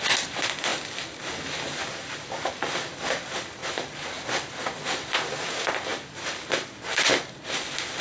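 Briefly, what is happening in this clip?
Bubble wrap crinkling and rustling as it is trampled underfoot in Birkenstock sandals, with irregular sharp pops and cracks of bubbles bursting.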